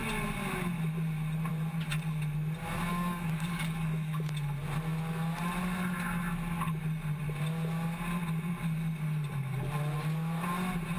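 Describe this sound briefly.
Hot hatch race car's engine heard from inside its stripped, roll-caged cabin.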